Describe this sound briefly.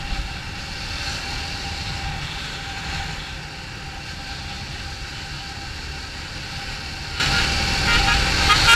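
TVS Apache RTR 200 4V motorcycle on the move at speed: steady wind rush on the helmet camera with the engine running underneath.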